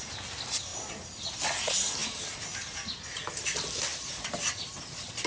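A young elephant rubbing its body against a wooden fence rail to scratch an itch: faint scraping with scattered light knocks.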